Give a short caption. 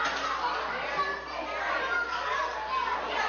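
Children's voices and overlapping guest chatter filling a hall, with no single voice standing out.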